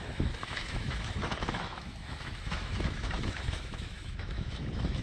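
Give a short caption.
Wind rushing over the microphone as a downhill mountain bike descends a dirt forest trail at speed, with a low rumble of tyres on dirt and irregular rattles and knocks from the bike over bumps and roots.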